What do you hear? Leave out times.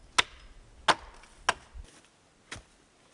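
Axe chopping into a slender tree trunk.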